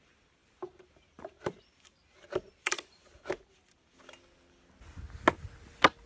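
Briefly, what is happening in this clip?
Claw hammer striking wooden pallet boards to knock them apart by hand.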